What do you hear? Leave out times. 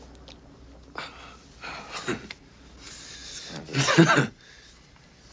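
Short breathy vocal sounds: gasps and exhales. The loudest.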